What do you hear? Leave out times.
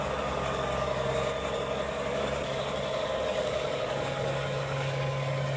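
New Holland T7.185 tractor's six-cylinder diesel engine running steadily under load while pulling a five-furrow reversible plough through the soil.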